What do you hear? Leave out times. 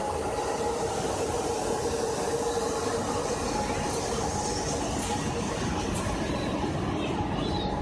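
Two CFR Class 41 (EA1) electric locomotives pulling a passenger train away at walking pace. A steady electric hum with several held tones grows slightly louder as they pass.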